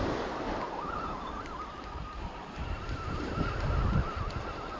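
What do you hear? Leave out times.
Wind buffeting the microphone over the wash of sea surf.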